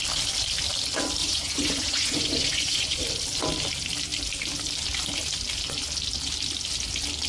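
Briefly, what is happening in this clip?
Hot oil sizzling in an aluminium wok as whole smoked fish fry, with a few scrapes and taps of a metal spatula against the pan as the fish are turned.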